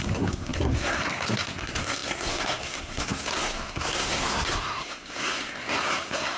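Clear plastic shrink-wrap being peeled off a MacBook Air box and crumpled, a run of irregular crackling and crinkling, with a dull thump about half a second in.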